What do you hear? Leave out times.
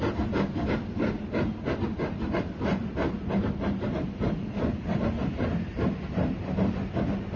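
Two steam locomotives, an Ivatt 2MT tank engine and a Black Five, working hard together with a fast, regular chuffing from their exhausts.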